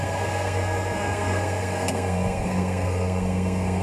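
Kubota combine harvester's diesel engine running steadily under load, its crawler tracks straining to climb out of sticky mud. One sharp click sounds about halfway through.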